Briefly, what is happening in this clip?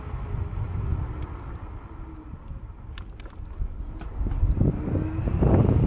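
Wind buffeting the microphone and road rumble from a Teverun Fighter 11 electric scooter under way.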